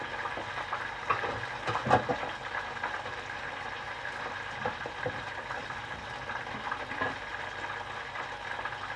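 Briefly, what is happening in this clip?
Karaage (Japanese fried chicken) deep-frying in a pot of oil: a steady sizzle with fine crackling.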